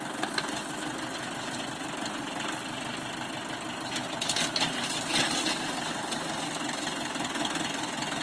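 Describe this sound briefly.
Tractor engine running steadily while driving a PTO-powered post-hole auger boring into stony soil.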